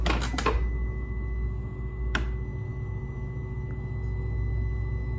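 A few clicks as the ignition of a BMW S1000RR is switched on, with another click a little after two seconds in. Then a faint, steady high-pitched electrical whine from the bike powering up, with the engine not yet running.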